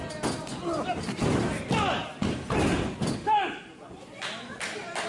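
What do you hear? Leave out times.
Untranscribed shouting and voices from ringside, broken by several sharp thuds of wrestlers' bodies hitting the ring mat.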